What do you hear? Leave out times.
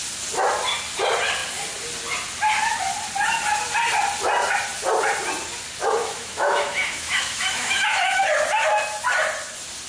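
German shepherd puppies barking and yipping: many short, high calls in quick succession, often overlapping.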